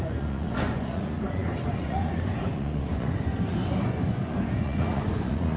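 A steady low rumble of background noise, with faint voices underneath.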